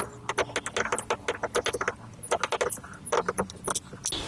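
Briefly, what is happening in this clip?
Screw being driven by hand into a wooden block with a Leatherman Rebar's fixed Phillips screwdriver: a run of irregular metallic clicks as the multitool is twisted and regripped.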